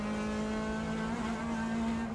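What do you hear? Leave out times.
Car engine heard from inside the cabin while driving.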